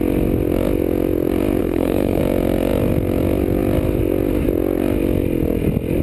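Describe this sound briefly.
Honda CRF250L dirt bike's single-cylinder four-stroke engine with an FMF exhaust, running under changing throttle as it rides over rough ground. Its note rises and falls.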